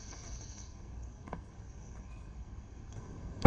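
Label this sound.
car door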